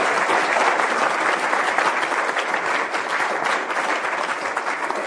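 Lecture-hall audience applauding steadily at the end of a talk, the clapping easing off a little towards the end.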